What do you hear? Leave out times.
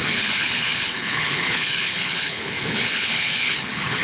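Wide-belt metal sanding machine running, its abrasive belt grinding over perforated metal plates as they feed through.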